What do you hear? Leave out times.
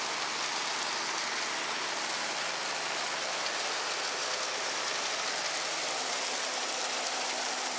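Silage blower running steadily while a forage wagon unloads chopped corn into its hopper: a steady machine hum under a continuous hiss of falling silage.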